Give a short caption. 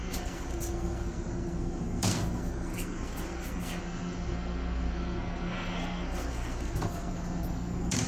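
M7 railcar restroom toilet flushing.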